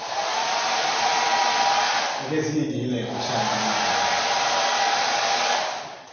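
Hand-held hair dryer switched on, running with a steady blowing hiss and a steady whine, briefly dipping about two and a half seconds in under a short burst of voice, then switched off about five and a half seconds in.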